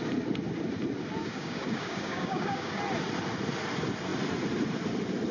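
Wind buffeting the microphone in a loud, steady rumble, over the hiss of water churned up by a motor cruiser passing close by.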